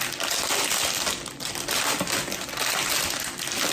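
Thin clear plastic packaging crinkling as hands handle it and pull it open, with many quick, irregular crackles.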